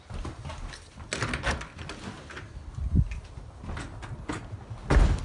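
A house front door being opened and shut, with footsteps and small knocks. A single loud thump about four and a half seconds in is the loudest sound.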